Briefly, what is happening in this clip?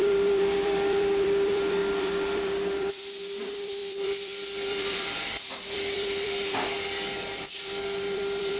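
Panel-processing CNC router running: a steady, high whine from its spindle over a loud rushing hiss of air from the machine's extraction.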